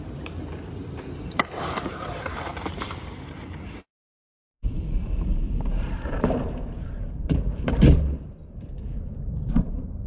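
Skateboard wheels rolling on concrete, first around a skatepark bowl, then, after a break of silence just under a second long, on flat ground with several sharp clacks of the board hitting the ground, the loudest about seven and a half seconds in.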